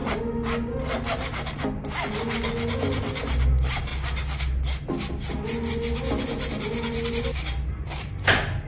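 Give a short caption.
Metal spoon scraping and pressing whole wheat flour through a fine-mesh stainless steel sieve: a fast run of rasping strokes.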